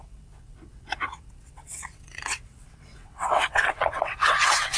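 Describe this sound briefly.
Book pages being handled and turned: a few light clicks and taps.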